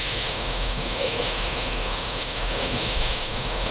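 Brown rice sizzling steadily as it is stir-fried into sinangag in a metal pan, with a spatula stirring through it.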